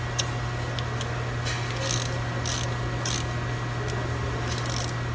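Ratchet wrench being worked on the nut of an axle shaft, giving short bursts of clicking several times, some about half a second apart. A steady low hum runs underneath.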